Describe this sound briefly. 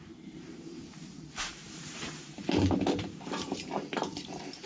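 Irregular knocks, taps and rustling.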